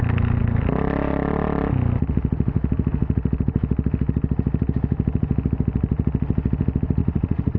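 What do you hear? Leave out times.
Suzuki DR-Z400S single-cylinder four-stroke dirt bike engine, bored out to 440 with a full Yoshimura off-road exhaust, running steadily.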